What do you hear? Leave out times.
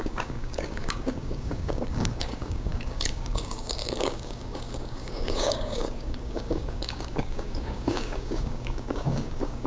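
Close-miked eating of chicken wings: bites, chewing and small crunches with wet mouth sounds, picked up by a clip-on microphone.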